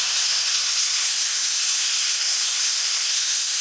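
Angle grinder grinding down a welded-on steel lobe on a small engine's camshaft: a steady, loud grinding hiss with a high whine that starts abruptly.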